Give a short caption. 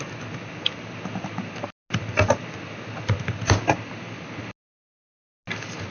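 Computer keyboard and mouse clicks: scattered single taps.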